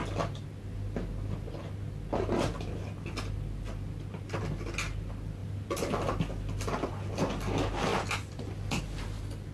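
Scattered soft knocks and clicks of small objects being handled, with a busier cluster in the second half, over a steady low electrical hum.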